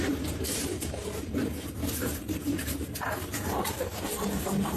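Scattered light knocks and splashes as water is poured from a plastic scoop and plastic basins are handled on a tiled floor.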